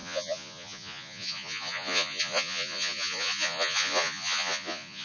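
Shallow muddy paddy water splashing and sloshing as children wade and dig into the mud with their hands and a hoe, with a run of quick small splashes in the middle.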